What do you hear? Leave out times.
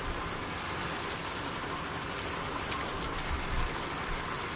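A boat motor idling steadily.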